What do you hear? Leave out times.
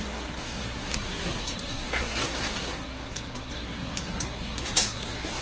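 Steady low electrical hum, with a few small clicks and knocks of hands handling a plastic syringe and its tubing while ozonated saline is drawn up.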